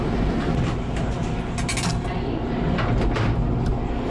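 Fish being handled on a wooden cutting board: a few sharp knocks and slaps, the loudest about three and a half seconds in, over a steady low rumble of kitchen machinery.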